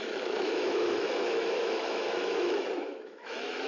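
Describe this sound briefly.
Electric motor and gear drive of a radio-controlled drift car whining loudly as it drives, heard from a camera mounted on the car.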